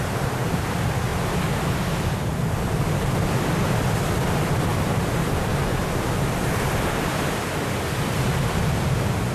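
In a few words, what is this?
noise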